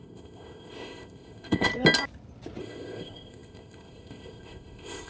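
Tableware clinking on a dinner table: a short cluster of sharp clinks and clatter about one and a half seconds in, from chopsticks, porcelain bowls and a steel serving basin, with faint clatter around it.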